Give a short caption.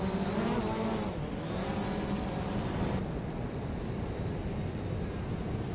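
Steady rush of surf and wind.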